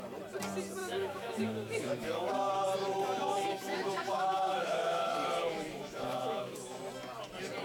jantar em Trás-os-Montes